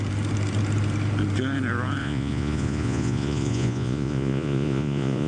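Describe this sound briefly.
Honda CB1100SF X11's inline-four engine under way, with heavy wind rush on the helmet microphone.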